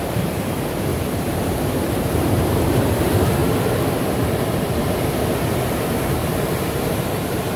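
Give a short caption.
Ocean surf washing onto a shore in a continuous rush, gently rising and falling in loudness.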